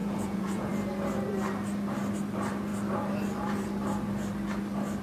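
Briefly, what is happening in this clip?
Handwriting: a pen scratching in many short, irregular strokes, over a steady low hum.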